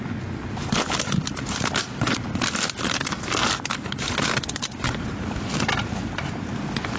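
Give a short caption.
Metal tongs and food being handled on a metal camp table.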